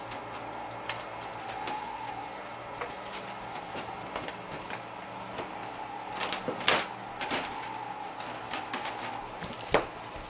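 A cloth wiping a plexiglass picture-frame pane with Windex, giving soft rubbing, with scattered clicks and knocks as the frame is handled. The loudest knock comes about seven seconds in.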